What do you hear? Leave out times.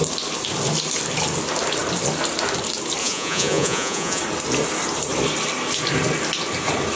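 Handheld shower sprayer running steadily in a bathtub, water spraying over a wet dog being rinsed. The spray makes an even hiss with uneven splashing underneath.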